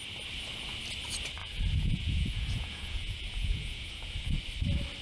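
Steady, even drone of insects in the summer trees, typical of cicadas. From about one and a half seconds in, low irregular thumps and rumbles on the microphone.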